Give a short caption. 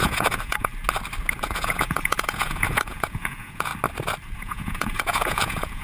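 Mountain bike ridden fast down a rough dirt trail: a constant rush of tyre noise on dirt, broken by frequent sharp clatters and knocks as the bike rattles over bumps.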